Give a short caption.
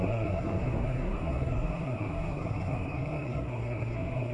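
Honda Nighthawk 250's air-cooled parallel-twin engine running steadily under way, with wind noise on the microphone.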